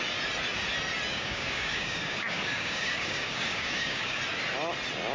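Puffin colony ambience: a steady background hiss with seabirds calling now and then, the calls growing more frequent near the end, and a single sharp tap about two and a half seconds in.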